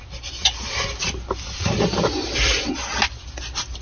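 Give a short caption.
Small comb being drawn through a puppy's fur: faint, scratchy brushing strokes with light rustling and a couple of short clicks.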